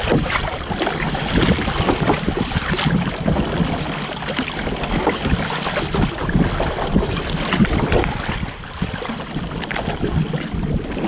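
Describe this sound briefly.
Kayak paddle dipping and splashing in calm water with irregular strokes, water lapping at the hull, and wind buffeting the microphone.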